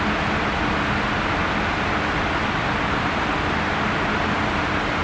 Dover Port, Dover, United Kingdom - Driving off the ferry
Recorded on the interna mics of a Zoom H4n which was being held out of the window, this clip has the sounds of a walkie-talkie, car engines starting, and finally driving off the ferry and being buffeted by wind.
Kent, UK, July 2015